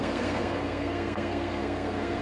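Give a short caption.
A few handling clicks and knocks as a camera is unclipped and repositioned on its mount.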